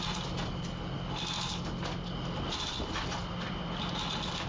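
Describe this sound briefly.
A heavy diesel engine idles steadily while a steel chain and shackle clink and rattle as they are hooked onto a lifting eye.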